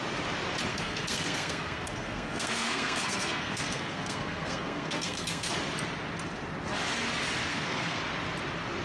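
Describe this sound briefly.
Automatic CNC rebar stirrup bending machine running its working cycle on steel wire.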